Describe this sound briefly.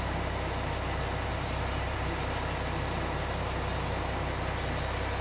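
McNeilus Pacific front-loader garbage truck idling steadily, a constant low engine hum with a faint steady whine above it.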